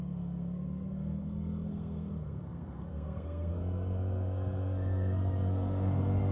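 Small youth ATV engine running. Its note rises in pitch and grows louder from about halfway through as the quad speeds up and comes closer.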